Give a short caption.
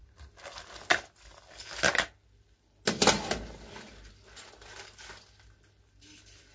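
Boiled crayfish being scooped out with a mesh skimmer and tipped into a plastic bowl, their shells clattering and rustling.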